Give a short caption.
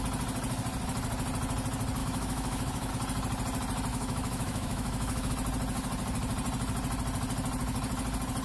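The engine of a Filipino outrigger fishing boat (bangka) running steadily at a constant speed, with a low hum and a hiss over it.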